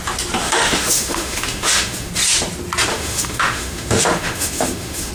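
Irregular metallic clicks, clinks and short scrapes of mounting hardware being handled while a small sensor housing is remounted on a wall, over a faint steady hum. The clicks come in a busy run from about half a second in and thin out shortly before the end.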